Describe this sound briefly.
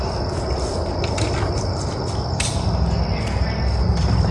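Outdoor ambience: a steady high insect buzz.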